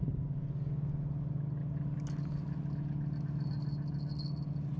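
An engine running steadily, a low even hum. A faint high-pitched whine joins it about three and a half seconds in.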